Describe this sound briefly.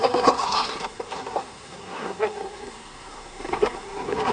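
Hands handling a closed folding knife, fingers rubbing and scratching over its burl wood handle, coming and going, with a couple of light clicks.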